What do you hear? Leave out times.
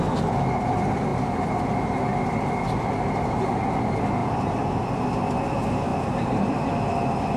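Bangkok MRT Purple Line electric train running on the elevated track, heard inside the passenger car.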